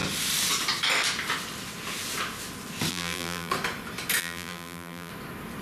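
PC power-supply cables being handled and tied with plastic cable ties inside a metal computer case: a few short scratchy, clicking rustles, the loudest about a second in, more around three and four seconds.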